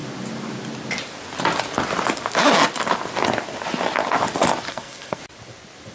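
A handbag's zipper being pulled open and hands rummaging inside, a run of clicks and rustles loudest about two and a half seconds in.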